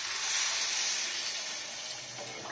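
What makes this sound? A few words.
water sizzling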